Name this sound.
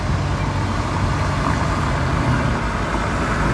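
car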